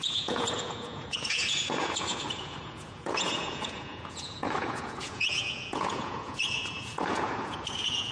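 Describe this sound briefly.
Tennis rally on an indoor hard court.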